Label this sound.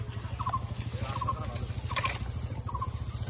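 animal call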